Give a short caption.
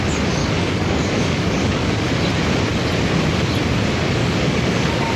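Waterfall and river rapids rushing steadily. A bird chirps briefly a few times.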